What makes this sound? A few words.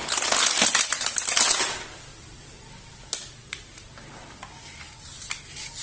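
plastic packaging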